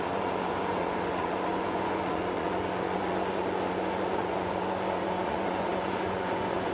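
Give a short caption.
Car cruising on an expressway: a steady drone of tyres, wind and engine, sped up to double speed so that it runs higher than normal. It holds a constant level throughout.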